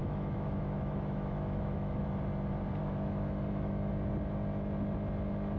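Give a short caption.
Honda FourTrax Foreman ATV engine running steadily at cruising speed, a constant even drone with no change in pitch.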